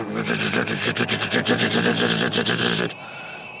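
A man's voice making a fast rattling, buzzing noise in imitation of a radiator shaking, for about three seconds before it stops.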